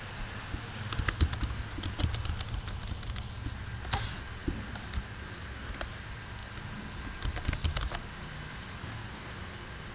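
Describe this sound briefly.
Typing on a computer keyboard.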